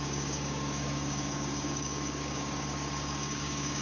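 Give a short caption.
Engine-driven generator running steadily: a constant drone with a steady high whine above it.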